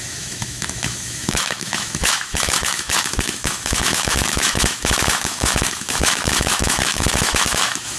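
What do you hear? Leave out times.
Consumer ground fountain fireworks.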